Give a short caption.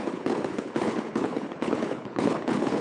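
Fireworks display.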